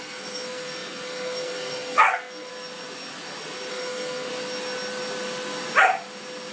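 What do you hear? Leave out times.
Vacuum cleaner running steadily with a constant tone, while a German shepherd puppy barks at it in short bursts of one to four sharp barks, about twenty in all.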